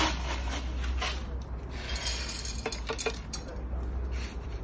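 Gritty scraping and a few light clinks as potting mix is scooped and worked for repotting, with a cluster of short clicks about halfway through and a single knock near the end.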